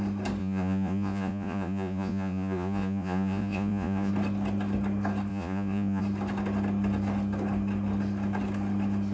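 Midea front-loading washing machine tumbling a wash load: a steady motor hum under the swishing of wet clothes turning in the drum. The sound cuts off right at the end as the drum stops.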